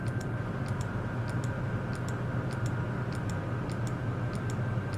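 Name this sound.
equipment hum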